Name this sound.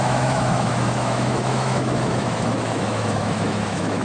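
car engine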